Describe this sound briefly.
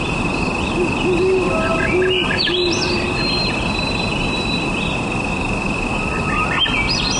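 Birds calling: scattered short chirps and trills.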